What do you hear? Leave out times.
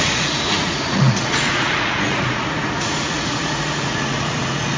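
Automatic paint-pail filling and palletizing line running.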